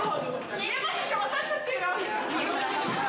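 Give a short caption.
Young players chattering over one another in a room, with a few sharp clicks of wooden chess pieces being set down on the boards.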